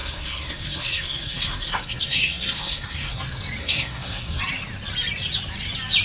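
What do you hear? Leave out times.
Wild birds chirping and calling, many short chirps with a few falling whistles.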